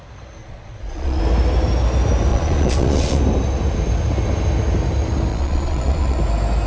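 V/Line N class diesel-electric locomotive passing close by, its EMD two-stroke V12 diesel engine rumbling loudly; the sound jumps up sharply about half a second in. A faint thin whine rises slowly in pitch, with a short hiss about two and a half seconds in.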